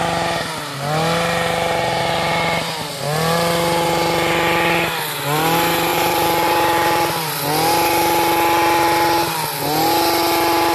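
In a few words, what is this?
tea harvester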